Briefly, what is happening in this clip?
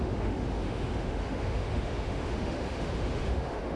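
Steady rush of fast, churning tailwater released by a dam's generators, with wind buffeting the microphone.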